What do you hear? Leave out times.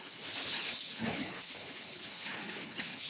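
Automatic gallon can body production line running.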